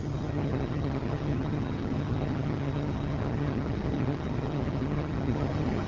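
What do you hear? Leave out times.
Class 158 diesel multiple unit's underfloor diesel engines working under power as the train pulls away.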